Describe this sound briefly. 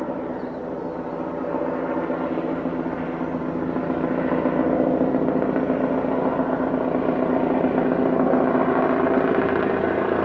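Helicopter flying overhead: a steady drone of turbine and rotor with a rhythmic blade chop.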